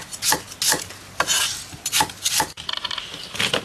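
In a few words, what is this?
knife chopping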